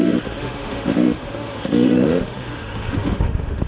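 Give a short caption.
Dirt bike engine running and revving up and down as the bike is ridden over rough ground, under a heavy low rumble.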